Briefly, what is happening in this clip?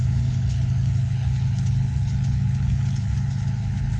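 An engine running steadily with a low, even drone.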